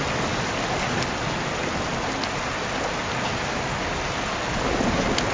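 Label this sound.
thunderstorm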